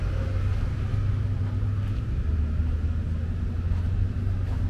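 Steady low rumble, dropping slightly in pitch about halfway through.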